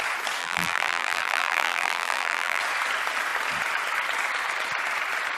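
Audience applauding: steady, even clapping from a seated crowd in a hall, heard faintly.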